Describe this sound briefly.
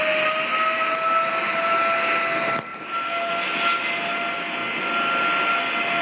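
Wolf 12-VR ceiling blaster with vacuum blast recovery running against a concrete ceiling: a loud, steady high whine over a dense hiss.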